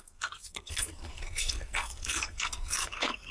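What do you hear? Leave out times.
Close-miked crunchy chewing and biting: many sharp crunches in quick succession.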